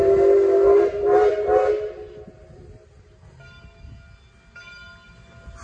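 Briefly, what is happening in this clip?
Steam whistle of Canadian Pacific 2-8-0 steam locomotive 3716, a chime of several steady tones.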